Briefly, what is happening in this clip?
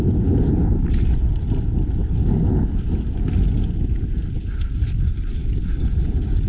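A mountain bike rolling fast down a dry dirt trail, heard through the action camera's microphone as a steady heavy wind rumble. Tyres crunch over gravel, and the bike rattles on the bumps.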